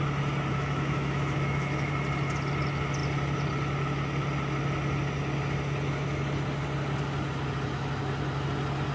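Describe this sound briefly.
A vehicle engine idling: a steady low hum with a fainter, higher steady whine over it.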